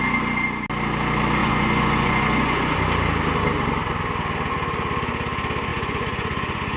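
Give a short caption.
Woodland Mills HM122 portable bandsaw mill's gasoline engine running steadily.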